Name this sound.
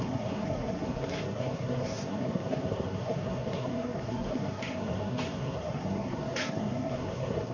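hum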